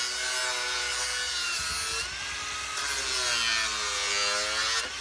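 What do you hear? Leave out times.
Angle grinder cutting a black plastic valve box, its motor whine dipping and recovering again and again as the disc bites into the plastic.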